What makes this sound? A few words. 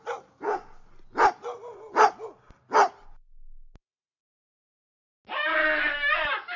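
dog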